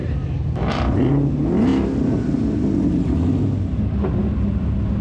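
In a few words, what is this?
car engine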